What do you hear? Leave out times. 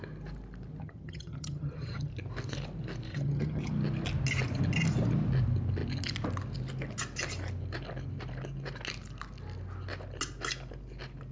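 Close-miked eating: a metal fork clinking and scraping on a stainless steel plate as it gathers fried noodles, with chewing between the irregular clinks.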